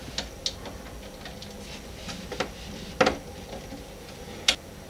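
A handful of light, sharp clicks from hands working a Hantek DSO5072P oscilloscope's front panel: a BNC probe plug being fitted to the channel-two input and the control knobs being turned. About five clicks spread out, the loudest a little after three seconds in.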